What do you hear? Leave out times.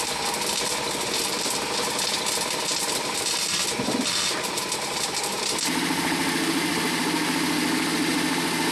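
A small engine running steadily, its pitch shifting a few times.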